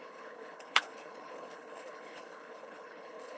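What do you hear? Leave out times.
Small metal clicks and light ticks as hands work the threaded adjusting shaft and front-panel parts of an old transformer welding machine.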